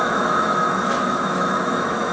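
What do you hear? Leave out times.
HO-scale model train running on the track.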